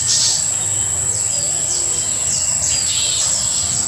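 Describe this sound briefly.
Many birds chirping, short calls coming one after another, over a steady high-pitched drone of insects.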